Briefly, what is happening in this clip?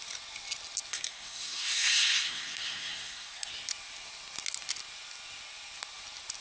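Steel parts and hand tools being handled on a workbench: many scattered sharp clinks and knocks, with several short squeaks that slide down in pitch.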